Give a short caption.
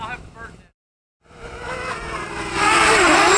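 Racing quadcopter's electric motors and propellers whining.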